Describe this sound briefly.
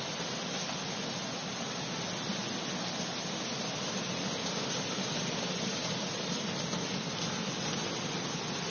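Heavy monsoon rain falling steadily on garden trees and foliage.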